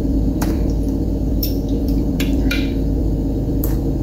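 A few faint, short clicks and small wet sounds as peach slices are taken by hand from a glass jar of home-canned peaches and dropped into a pan of batter, over a steady low hum.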